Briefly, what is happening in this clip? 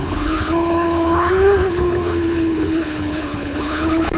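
Ferrari F138's 2.4-litre V8 Formula One engine heard onboard.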